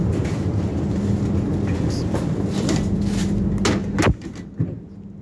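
Steady low hum and rumble of a supermarket aisle, with two sharp knocks about three and a half seconds in, after which the rumble drops away and the hum carries on more quietly.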